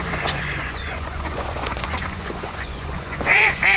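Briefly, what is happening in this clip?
A mallard quacking.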